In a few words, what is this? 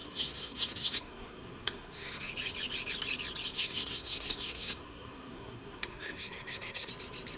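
sharpening stone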